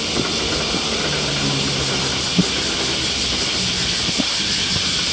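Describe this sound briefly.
A dense chorus of calling frogs.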